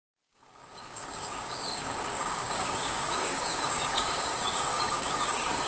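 Silence, then jungle ambience fading in about half a second in: a steady high insect drone over a soft hiss, with many short bird chirps scattered through it.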